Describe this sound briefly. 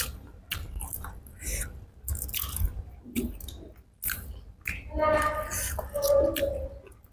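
Two people eating boiled shrimp and corn on the cob: chewing and biting, with irregular crunches and sharp clicks.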